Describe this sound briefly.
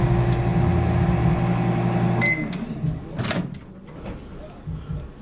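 Hamilton Beach microwave oven running with a steady hum while heating a bowl of snow.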